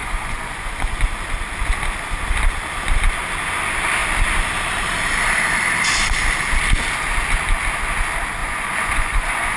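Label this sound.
bicycle riding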